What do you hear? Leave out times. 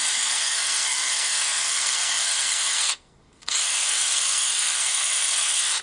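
Cordless drill spinning a wire cup brush against metal, scouring off rust and grime with a steady, harsh hiss and a high whine.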